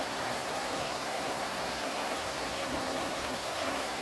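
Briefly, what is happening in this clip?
Water fountain running steadily: falling water splashing and spraying in an even, unbroken hiss.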